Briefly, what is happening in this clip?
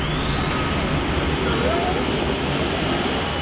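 Small gas turbine in a pulling garden tractor spooling up on start.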